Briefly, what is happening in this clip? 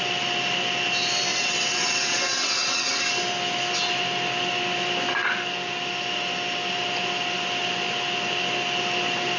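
SawStop table saw running with its steady whine while a board is pushed across the spinning blade at an angle to cut a cove. The blade bites into the wood in four separate passes, each a short rush of cutting noise, with a few light knocks in between.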